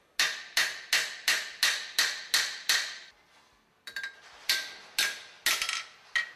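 Ball-peen hammer striking the metal straps of a submersible pump assembly, about three quick blows a second, each ringing briefly, with a pause of about a second near the middle. The straps, twisted out of line by torquing, are being bent back so the washer sits flush.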